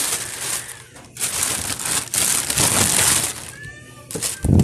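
Plastic covers rustling and crinkling as they are handled, in irregular stretches, with a short arched tone about four seconds in and a low thump just before the end.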